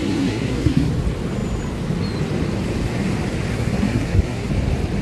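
Steady low rumble of outdoor city background noise, with a short steady hum in the first second.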